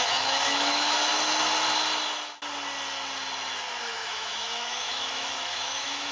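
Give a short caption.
Tool and cutter grinder's roughing cup wheel grinding a flat on a carbide rod blank for a D-bit.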